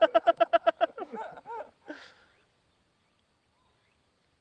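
A bird's loud, rapid chattering call of about nine notes a second in the first second, ending in a couple of rising-and-falling notes, then fading to faint chirps.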